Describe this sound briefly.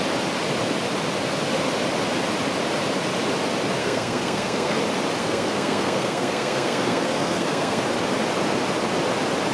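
The Grawa Waterfall, a large alpine waterfall, rushing steadily down steep rock slabs in a loud, even roar of falling water.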